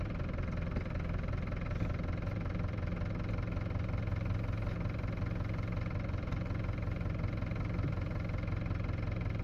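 Tractor's diesel engine idling steadily, a low even run with no revving.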